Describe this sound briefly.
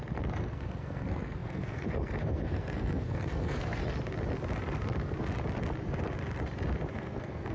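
Wind rushing hard over the microphone of a moving Royal Enfield motorcycle at highway speed, mixed with the bike's engine running and the rumble of passing traffic.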